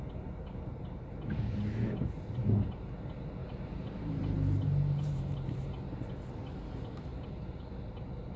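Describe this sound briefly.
Inside a car idling in traffic at a red light: a steady low engine and traffic rumble.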